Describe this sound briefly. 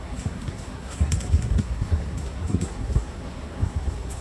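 Kittens scrambling on a denim-covered lap: scattered small clicks and scratches as their claws catch in the fabric, over soft rustling.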